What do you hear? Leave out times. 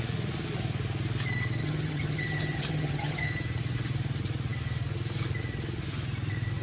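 An engine running steadily at a low, even pitch.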